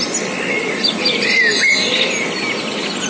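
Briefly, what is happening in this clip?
A chorus of small songbirds, with many short chirps, trills and twitters overlapping.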